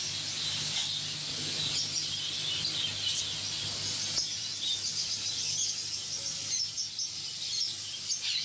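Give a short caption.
Polyurethane spray-foam gun hissing steadily as it sprays foam onto a wall, with a faint low hum beneath.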